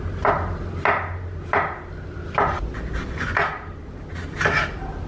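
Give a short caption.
Chef's knife chopping mushrooms and green chilli on a wooden cutting board.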